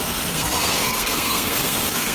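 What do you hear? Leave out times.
Rotary pouch packing machine running with a steady mechanical hiss.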